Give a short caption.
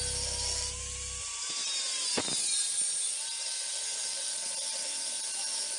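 Angle grinder cutting into the steel shell of a hermetic compressor: a steady high whine and grinding hiss, with the motor's pitch wavering slightly as the disc bites.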